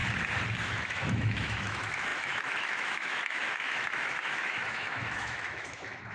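Audience applauding: dense, steady clapping that dies away over the last second or so.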